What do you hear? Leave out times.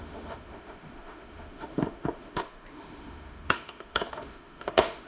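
Irregular clicks, taps and scrapes of hand work on a foam RC jet model as its wings are taken off and their screws removed, over a faint low hum.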